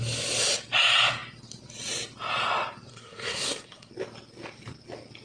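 Close-miked eating sounds: a man chewing spicy beef skin and bitter melon and taking several short, noisy breaths, the loudest about a second in.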